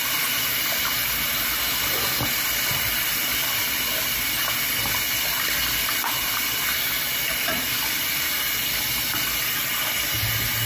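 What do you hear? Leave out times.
Bathroom sink tap running steadily, with small knocks and splashes as someone rinses after brushing.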